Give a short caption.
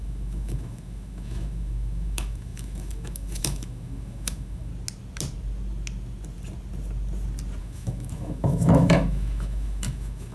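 Small scissors snipping sticker paper: a scattered series of short, sharp snips.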